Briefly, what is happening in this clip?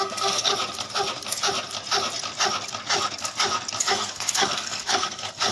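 Large-flywheel stationary diesel engine running slowly.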